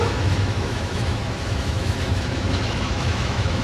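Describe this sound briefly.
Freight cars of a passing mixed freight train rolling by: a steady rumble of steel wheels on the rails.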